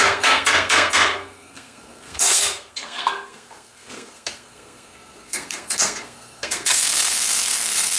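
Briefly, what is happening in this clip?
Steel locking clamps and steel pieces clanking and clattering against a steel welding table, in clusters of sharp knocks.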